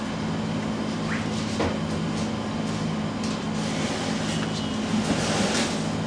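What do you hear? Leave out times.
Steady mechanical hum and rumble with a low drone, broken by a few faint clicks and short squeaks.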